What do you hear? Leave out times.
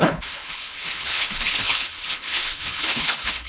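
Clicks and knocks of the Makita LB1200F bandsaw's wheel cover being unlatched and swung open.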